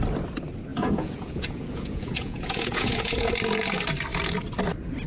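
Water splashing against the hull and knocks and clicks of gear being handled aboard a plastic fishing kayak, busiest about halfway through.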